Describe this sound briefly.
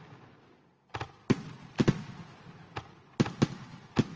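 Simulated fireworks from a computer fireworks program: shells bursting in sharp bangs with crackling tails.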